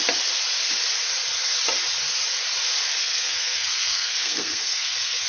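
Chopped vegetables (beans, carrot) frying with onion and tomato in ghee and oil in a pan, a steady sizzle while they are stirred, with a couple of faint taps of the spoon against the pan.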